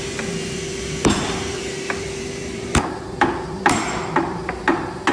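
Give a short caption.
Cooper's hammer striking the metal hoops of a small oak barrel, driving them down to hold the staves together. A few scattered blows come first.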